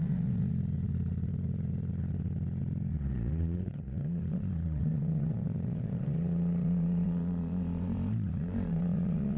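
Yamaha FZ-07's 689 cc parallel-twin engine running through a Two Brothers full exhaust on the move. The revs fall and rise several times, then climb slowly and steadily for a few seconds, dip briefly near the end and hold steady.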